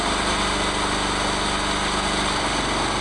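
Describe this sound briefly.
Chainsaw mill's engine running steadily at a constant speed.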